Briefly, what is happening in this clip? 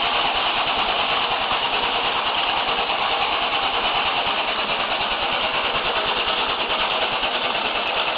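Almond cracking machine running.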